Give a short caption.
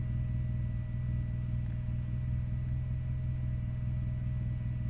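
Toyota Celica ST165 Alltrac's 3S-GTE turbocharged four-cylinder engine idling steadily, heard from inside the cabin.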